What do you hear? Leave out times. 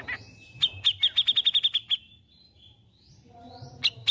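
Grey-cheeked bulbul (cucak jenggot) singing.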